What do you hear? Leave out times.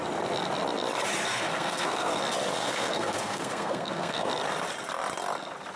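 Loaded grain hopper cars of a freight train rolling past close by: steel wheels on the rails rumbling and clanking, swelling and easing as the cars go by, with a thin high whine coming and going.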